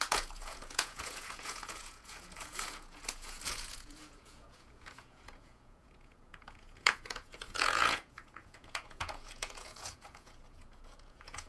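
Super Break hockey card box being handled and opened: crinkling of its wrapping and cardboard scraping and tearing, in short irregular bursts, the loudest rips about 4 s and 8 s in.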